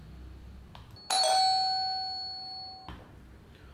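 Doorbell ringing: one bright chime starts suddenly about a second in, holds and fades for nearly two seconds, then cuts off sharply.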